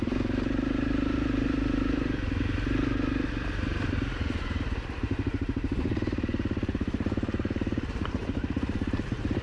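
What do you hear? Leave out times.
Dirt bike engine running steadily while riding a rough dirt trail, heard from on the bike itself.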